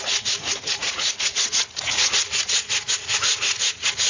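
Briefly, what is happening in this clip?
A dog licking the ice on a frozen plastic kiddie pool.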